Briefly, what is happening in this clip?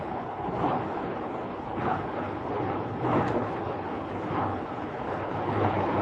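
Kobe City Subway 6000-series train running between stations: a steady rumble of wheels on rail.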